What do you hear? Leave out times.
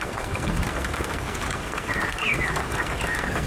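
Steady rain falling through a pine forest.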